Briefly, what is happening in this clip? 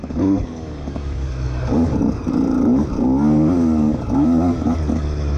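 KTM 125 SX single-cylinder two-stroke dirt bike engine being ridden hard, its revs rising and falling quickly and repeatedly with the throttle.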